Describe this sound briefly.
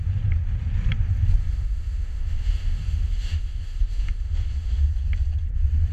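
Snowboard sliding over spring snow, its edge scraping in hissing swells with each turn, over a steady low wind rumble on the microphone.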